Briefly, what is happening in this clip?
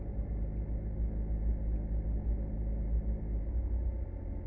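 Car driving slowly, its engine humming over a steady low road and body rumble.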